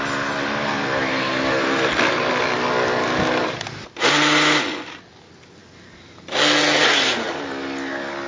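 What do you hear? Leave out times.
Solar-powered RC boat's small electric motor running with a steady pitched sound over a hiss of water, the pitch shifting slightly up and down.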